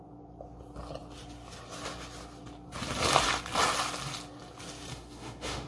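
A foil-lined paper sandwich wrapper being crumpled up in the hands: light rustling, then a loud burst of crinkling about two and a half seconds in that lasts over a second, and a smaller crinkle near the end.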